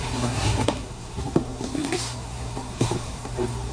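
Steady low hum with a few short clicks and knocks scattered through it.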